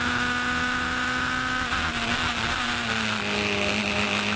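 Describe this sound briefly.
Racing car engine heard from the open cockpit at full throttle, climbing in pitch through each gear and dropping back at every upshift.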